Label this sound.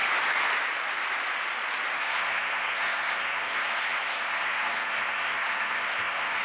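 audience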